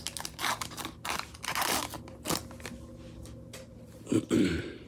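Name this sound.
card pack wrapper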